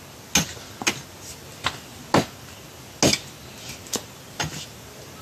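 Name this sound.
knocking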